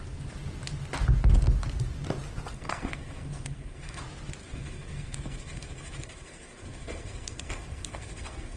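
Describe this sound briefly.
Kitchen food-preparation sounds: scattered knocks and short bursts of clatter from dishes and utensils being handled.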